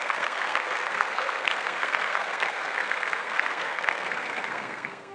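Audience applauding, dense, even clapping that fades out near the end.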